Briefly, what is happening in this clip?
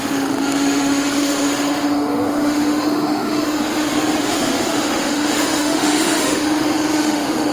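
Engine and road noise heard inside the cabin of a moving passenger vehicle.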